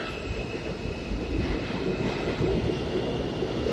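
R160 subway train pulling out of the station and moving away along the track, its wheels and motors running with a steady rumble and a thin, steady high whine over it.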